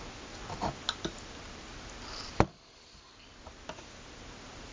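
Scattered light clicks and taps of hands handling the plastic mould tray and a powder packet of a DIY candy kit, with one sharp click about two and a half seconds in, after which the background is quieter.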